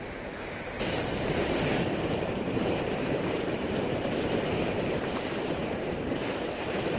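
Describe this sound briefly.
Riding noise from a camera on a moving bicycle: wind rushing over the microphone mixed with the rumble of the tyres on the asphalt cycle path.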